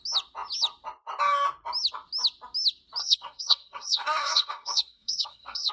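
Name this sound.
chicken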